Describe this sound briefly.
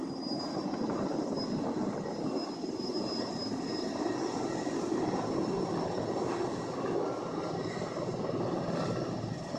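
Erickson S-64 Skycrane heavy-lift helicopter coming in to land: a loud, steady rotor rumble with a thin, high turbine whine from its twin turboshaft engines.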